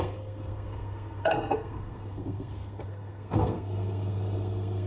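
Microwave oven running with a steady electrical hum, with sharp clicks near the start and twice more, the hum growing louder after the last click and stopping near the end.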